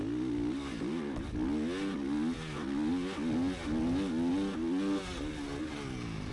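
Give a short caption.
Four-stroke 450 motocross bike engine, race-built, being ridden hard.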